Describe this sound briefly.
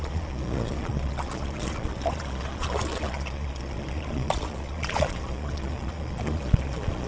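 Steady rush of a swollen river in flood, with wind noise on the microphone.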